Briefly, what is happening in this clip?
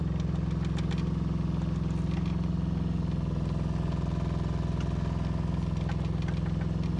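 Daewoo Solar 010 mini excavator's small Yanmar diesel engine running steadily while the machine tracks along, with scattered light clicks and rattles.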